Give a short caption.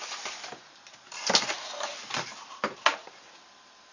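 Handling noise of a CPU cooler and its cardboard packaging.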